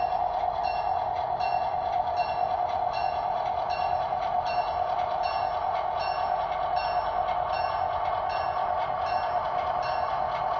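Model diesel locomotive's sound system playing a steady engine drone through a small speaker, with its bell ringing evenly at about two strikes a second.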